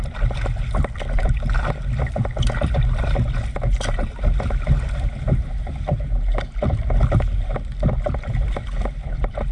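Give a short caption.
Water splashing and lapping against the nose of a moving stand-up paddleboard, picked up close to the waterline, over a steady low rumble with frequent small splashes.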